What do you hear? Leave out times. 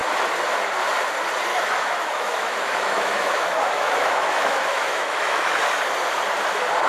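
Swimming-pool water splashing and lapping as a steady wash of noise, with indistinct voices in the background.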